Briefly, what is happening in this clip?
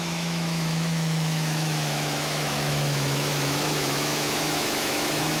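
Pulling tractor's engine revving up and held at full throttle through a pull, with a high whine building over it.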